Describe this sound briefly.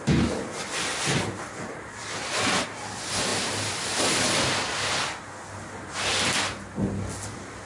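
A cotton bedsheet rustling and swishing as it is shaken out and spread over a mattress.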